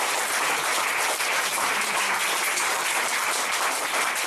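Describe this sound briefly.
Audience applauding steadily and without a break, with a few voices heard through the clapping.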